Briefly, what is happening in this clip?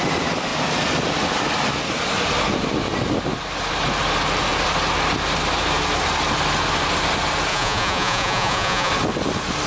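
Heavy truck's engine running steadily, its low hum under a constant rush of noise.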